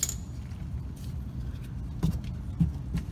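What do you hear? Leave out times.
Oil drain plug being turned out by hand.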